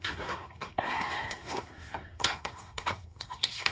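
Cardstock being handled and slid across a cutting mat, with a short rustle about a second in, followed by several light taps and clicks as the crafting pieces are picked up and set down.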